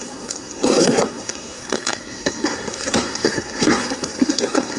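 Cardboard shipping case being handled: a rustling scrape about a second in, then a series of sharp cardboard knocks and clicks as the taped case is lifted and its flap opened.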